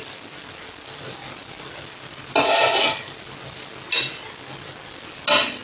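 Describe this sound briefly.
Metal slotted spoon scraping and clinking against a stainless steel pot while lifting out stewed meat and vegetables.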